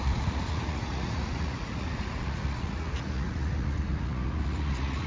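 Steady city street noise with a low rumble of traffic.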